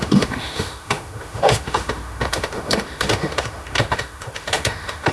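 Irregular light clicks and knocks of hard plastic as a Renault 9 instrument cluster is handled against the dashboard and the speedometer cable is worked into the back of the speedometer. The two loudest clicks come a little under two seconds in and near the end.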